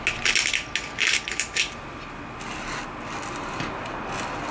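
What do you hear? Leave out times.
Pepper mill grinding over a slate plate.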